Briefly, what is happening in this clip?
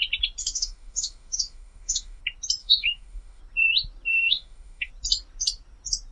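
Mackinnon's shrike calling: a run of short, high chirps and whistled notes, with harsher scratchy clusters of notes now and then.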